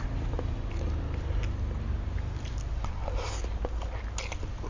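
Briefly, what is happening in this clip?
Close-miked eating of spicy instant dry noodles with chopsticks.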